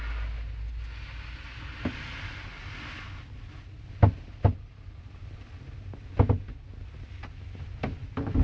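Scattered sharp knocks and clicks, several in quick pairs, starting a little under halfway through, over a low steady rumble and hiss.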